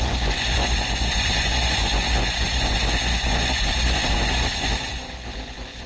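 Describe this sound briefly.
BMW R1150GS Adventure motorcycle riding over a corrugated gravel road: a loud, rough, rattling rumble from the corrugations, noisy throughout.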